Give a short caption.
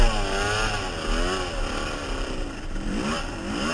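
Suzuki RM 80 dirt bike's small two-stroke single-cylinder engine revving up and down over and over as the bike is ridden through snow.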